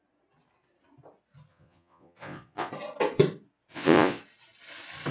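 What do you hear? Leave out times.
Metal hockey-card tin being handled and opened: scattered clicks, clinks and scrapes of the tin and its lid on a glass counter.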